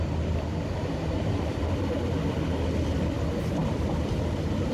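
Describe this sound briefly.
Diesel multiple unit approaching a station, its engines giving a steady low drone that slowly grows louder.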